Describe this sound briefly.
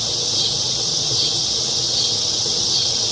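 Insect chorus, a steady high-pitched trilling with a faint regular pulse.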